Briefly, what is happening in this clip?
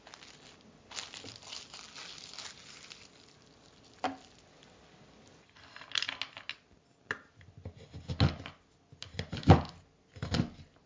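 Knife chopping couverture dark chocolate on a wooden cutting board.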